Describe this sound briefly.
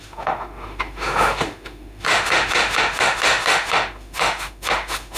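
Kitchen knife chopping bottle gourd on a plastic cutting board.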